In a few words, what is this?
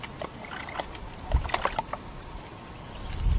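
animal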